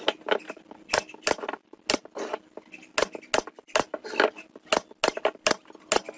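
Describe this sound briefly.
Pneumatic brad nailer firing into pine boards: a dozen or more sharp shots at uneven intervals, some in quick runs.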